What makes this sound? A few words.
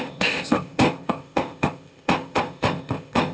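hammer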